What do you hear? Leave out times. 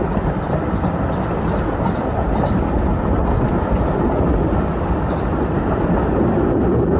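Steady running noise of a diesel-hauled passenger coach on the move, heard from an open carriage window: wheels rumbling on the rails.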